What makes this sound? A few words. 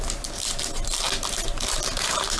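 card pack wrapper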